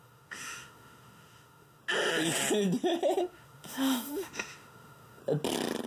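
A baby's breathy squeals and giggly sounds in short bursts, the longest and loudest about two seconds in, as she tries to blow a raspberry and doesn't quite manage the lip buzz.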